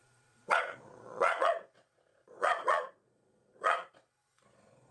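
A dog barking six times, loud and sharp, mostly in quick pairs.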